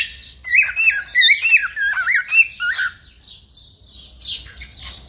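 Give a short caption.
Cockatiel singing.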